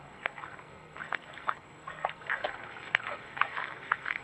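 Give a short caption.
Water splashing.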